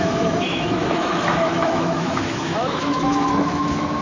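Several people's voices talking and calling over one another, some holding drawn-out calls, over busy outdoor background noise.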